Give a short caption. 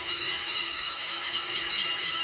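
Steady, loud rasping of a power tool working material.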